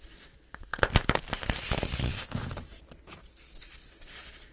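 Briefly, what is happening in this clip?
Fingers crushing and crumbling chunks of baked baking soda, a dense run of crisp crunches and crackles broken by a few short pauses.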